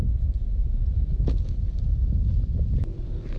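Wind buffeting the camera microphone: a loud, uneven low rumble that sets in suddenly, with a few sharp clicks over it.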